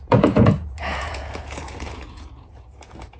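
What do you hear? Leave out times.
Plastic packaging rustling and crinkling while a small figure part is worked free by hand.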